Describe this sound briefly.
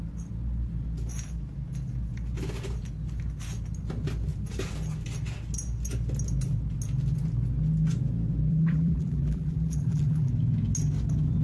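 Scattered light clicks and clatters of a small plastic cat toy with dangling plastic rings, batted and pushed around by playing kittens on a hard floor and rug.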